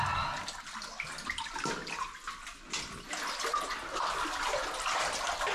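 Water sloshing and splashing as a person wades chest-deep through a flooded cave passage, pushing a floating bag. A louder swash right at the start, then scattered small splashes and trickles.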